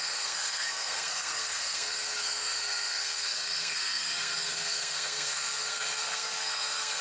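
Circular saw running steadily at full speed while cutting through a plywood sheet, its blade in the wood the whole way.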